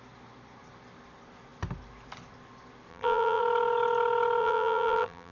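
A click on the phone, then a steady telephone ringback tone for about two seconds: an outgoing call ringing at the other end, waiting to be answered.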